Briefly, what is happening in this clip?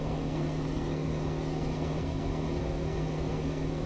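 BMW G310GS single-cylinder motorcycle engine running at a steady cruise on the highway.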